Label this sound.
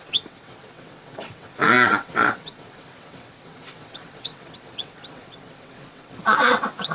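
chicken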